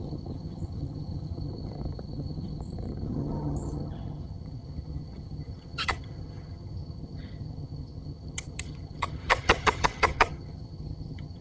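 Outdoor woodland ambience: a low steady rumble and a thin, steady high insect-like whine, with a single sharp click about halfway and a quick run of about eight sharp clicking calls about three-quarters of the way through.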